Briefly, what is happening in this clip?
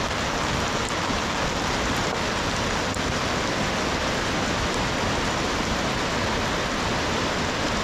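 Steady rain falling, an even hiss with a few single drops ticking close by.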